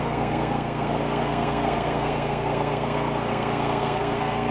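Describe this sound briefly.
Woodland Mills portable bandsaw mill running steadily, its gasoline engine driving the band blade through a log.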